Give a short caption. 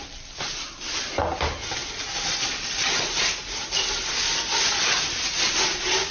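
Plastic packaging crinkling and rustling as grill parts are handled and unwrapped, with scattered light clicks and knocks of small hard pieces.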